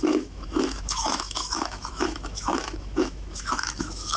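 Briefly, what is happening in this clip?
Close-up crunching of ice cubes being bitten and chewed.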